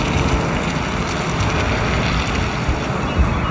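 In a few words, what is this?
outdoor ambience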